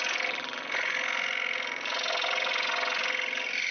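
Jet scroll saw running steadily, its reciprocating blade cutting through a thin wooden workpiece as it is fed along the pattern line.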